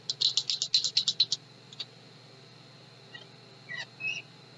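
Marker squeaking on the glass sash of a fume hood as a number is written: a quick run of short high squeaks about half a second in, then a few fainter squeaks near the end.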